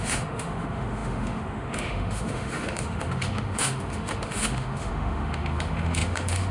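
Sticker packets being torn open and stickers handled: papery crinkling and rustling with scattered small clicks, one sharper click about three and a half seconds in.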